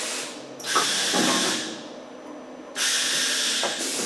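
Vertical CNC machining center going through an automatic tool change: three hissing blasts of compressed air, with a clunk from the tool carousel and spindle about a second in.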